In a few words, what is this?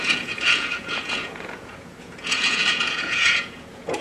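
toy mechanism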